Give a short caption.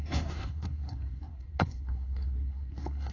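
Scattered clicks, knocks and rustles of hands handling the heater blower motor and its plug under the dashboard while refitting them, with a few louder scraping bursts over a steady low hum.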